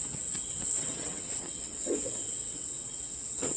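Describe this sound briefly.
Night insects shrilling steadily at a high pitch.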